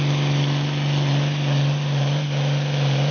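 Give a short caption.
John Deere diesel farm tractor working under full load while pulling a weight-transfer sled.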